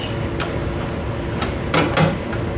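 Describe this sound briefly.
A few sharp metallic clicks of wrenches on the fuel-line fitting nuts as they are tightened snug against each other.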